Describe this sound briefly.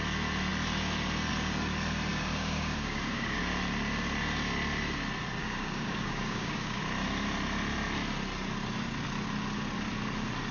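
ATV engine running while riding off-road.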